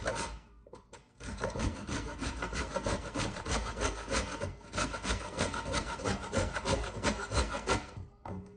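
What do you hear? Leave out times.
Peeled cassava root grated by hand on a stainless steel box grater over a steel bowl.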